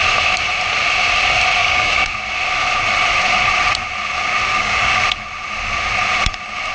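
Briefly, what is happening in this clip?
Steady rushing running noise inside a storm-chase vehicle.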